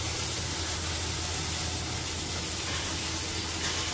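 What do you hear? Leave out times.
Automatic arc welder welding a spiral steel flight onto a steel pipe: the arc gives a steady hiss over a low, steady machine hum.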